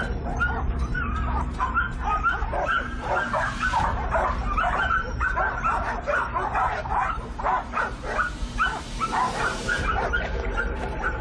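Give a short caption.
Dogs barking and whining in a rapid series of short, high calls.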